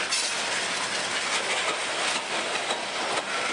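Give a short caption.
Loaded freight train of aluminium coal gondolas rolling steadily past at close range, its wheels clattering over the rails.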